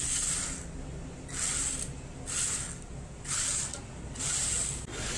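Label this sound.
gear motor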